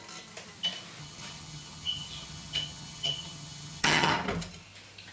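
Touch controls of a glass-ceramic hob being set: four short, high beeps over about three seconds. About three and a half seconds in, a louder clatter of the frying pan on the glass cooktop.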